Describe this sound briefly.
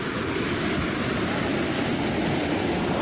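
Ocean surf breaking and washing up a sandy beach.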